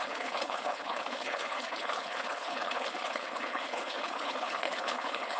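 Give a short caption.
Pieces of meat simmering in their juices in a stainless steel pot: a steady bubbling with many small pops.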